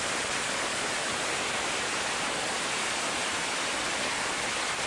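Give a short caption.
Firecrackers going off in a dense, unbroken crackle so rapid that the separate bangs merge into a steady, loud rush of noise.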